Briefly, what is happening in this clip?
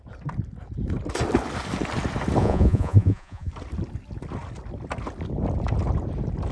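Lake water lapping and splashing at a rocky shoreline, with wind on the microphone.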